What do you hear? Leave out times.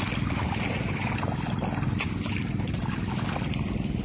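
Wooden landak push weeders being shoved through a flooded rice paddy, the water and mud swishing and splashing as weeds are churned under and the soil loosened.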